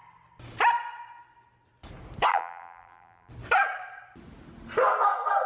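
Samoyed barking: four sharp single barks about a second and a half apart, each trailing off with a short echo, the last one longer and rougher.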